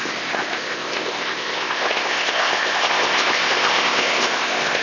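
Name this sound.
telehandler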